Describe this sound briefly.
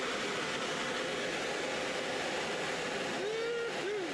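Steady rush of air around a glider's canopy during aerotow, mixed with the drone of the tow plane's engine ahead.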